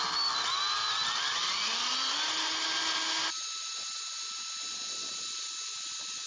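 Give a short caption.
Electric drill with a twist bit drilling into thin automotive sheet metal, going through the first layer of the body panel.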